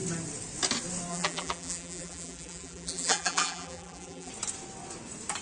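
Metal utensils clinking against a large metal cooking pot and steel bowls while mutton trotters are served out. There are several sharp clinks, with a cluster about three and a half seconds in; one strike is left ringing for over a second.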